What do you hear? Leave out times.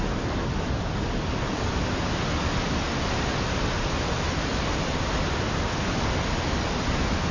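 St. Mary Falls and the whitewater below it rushing, a loud, steady wash of falling water.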